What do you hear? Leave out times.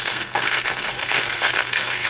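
A utensil clinking and scraping against a glass bowl in quick runs of clicks as rice is mixed with seasonings.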